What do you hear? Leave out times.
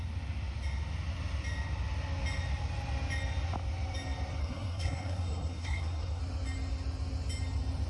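Amtrak GE P42DC diesel locomotive pulling in.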